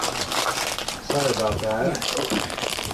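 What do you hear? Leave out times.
Gift-wrapping paper crinkling and crackling as a wrapped present box is handled, in a string of quick crackles.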